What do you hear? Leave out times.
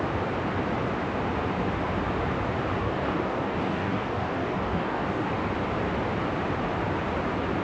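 Steady, unbroken rush of flowing canal water.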